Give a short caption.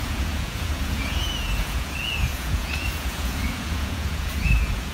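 Scattered short, high chirping calls over a steady low rumble.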